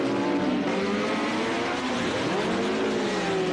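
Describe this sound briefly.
Motorcycle engines revving, their pitch repeatedly rising and falling, mixed with tyre squeal.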